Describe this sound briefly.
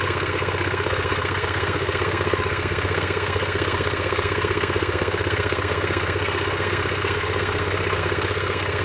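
Small engine of a homemade tracked vehicle running steadily as it pulls a plough through the soil, with some clatter.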